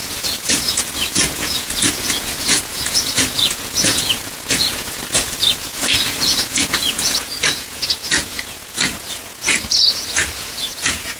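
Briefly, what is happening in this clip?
Hands kneading a large batch of bread dough in a metal basin.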